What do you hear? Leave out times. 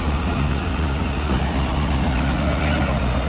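Heavy diesel engine running steadily with a deep, even drone, with several brief hisses over it.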